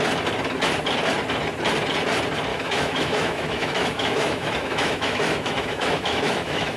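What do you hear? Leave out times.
Old belt-driven mill machinery running, its iron shafts and rods knocking in a steady, rhythmic clatter that sounds like a train going along the rails.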